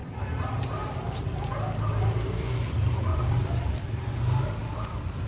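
Steady low mains hum from a toroidal transformer energized at 220 V 60 Hz, with a few faint clicks over it.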